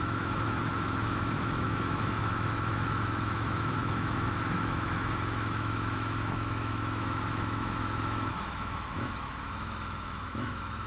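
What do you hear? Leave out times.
Aprilia RSV Mille R's 60-degree V-twin engine running steadily at cruising speed, with rushing wind and road noise.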